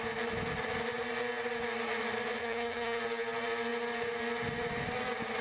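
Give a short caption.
Multicopter's electric motors and propellers whining steadily at a constant pitch while it hovers, heard from a camera mounted on the craft.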